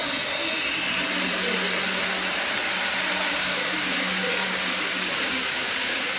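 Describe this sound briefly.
Märklin Z-gauge model freight train running along the layout track: a steady low hum under a constant hiss.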